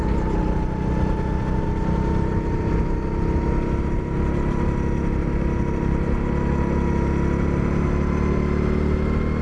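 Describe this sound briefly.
A 270 cc go-kart engine running continuously under the driver, heard up close from the seat. Its pitch rises and falls gently with the throttle as the kart is driven through the corners.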